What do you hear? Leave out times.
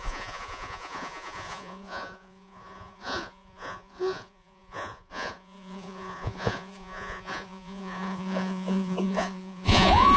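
Short, rapid gasping breaths from a frightened person, growing louder.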